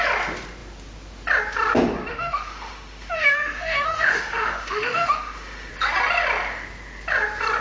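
A pet animal crying out in a run of short, bending, whining calls, in bursts of about a second with brief pauses between them.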